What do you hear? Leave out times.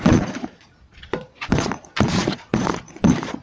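A fabric backpack handled against the recording phone: irregular knocks and rustles of handling noise.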